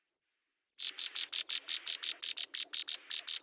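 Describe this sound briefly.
Nestlings begging in the nest.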